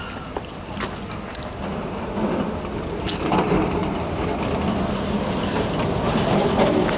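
Vintage trolley streetcar approaching and rolling past on its rails, its rumble and low hum growing steadily louder, with a few sharp clicks about a second in.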